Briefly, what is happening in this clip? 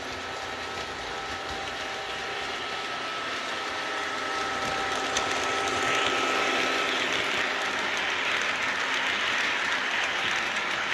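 Lionel O-gauge LionChief Plus CB&Q diesel and its flatcars running on three-rail track.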